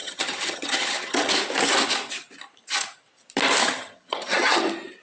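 A tight cardboard sleeve scraping as it is dragged off a hard plastic drill case, followed by a few sharp knocks of the plastic case being handled on the table.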